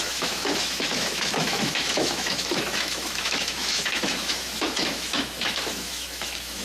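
Footsteps and shuffling of several people moving about and leaving, with irregular knocks and scuffs at uneven intervals.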